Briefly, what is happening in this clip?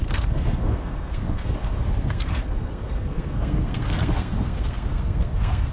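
Wind buffeting the microphone in irregular gusts over a steady low rumble, on a small outrigger boat at sea.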